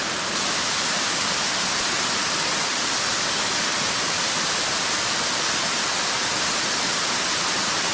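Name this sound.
waterfall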